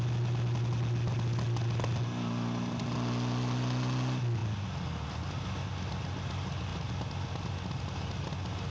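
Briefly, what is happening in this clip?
Classic MG Midget's four-cylinder engine and exhaust running on the move, recorded at the rear bumper, its note stepping up and down several times as the speed changes.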